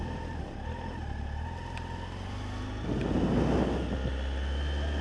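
Kawasaki ZX-6R 636 inline-four running at low revs as the motorcycle pulls away slowly. About two and a half seconds in, the sound grows fuller and louder as the bike picks up speed.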